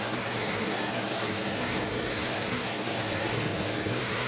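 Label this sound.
waterfall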